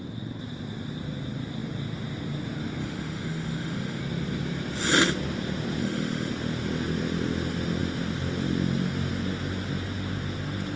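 Steady low hum with a thin, steady high whine over it, and one short, sharp sound about five seconds in.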